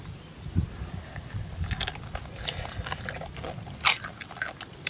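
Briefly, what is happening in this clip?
Close-up eating sounds: chewing and slurping by hand.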